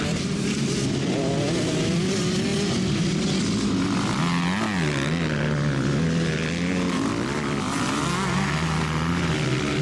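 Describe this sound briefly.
Several motocross bikes racing on a dirt track, their engines revving up and down through gear changes, overlapping one another.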